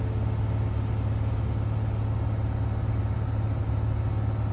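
A Cessna 170B's six-cylinder piston engine and propeller running steadily in cruise or on approach, heard from inside the cabin as a loud, even, low drone.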